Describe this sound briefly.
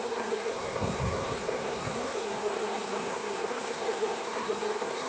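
Steady buzzing of a swarm of honeybees around their opened feral nest as the comb is cut out.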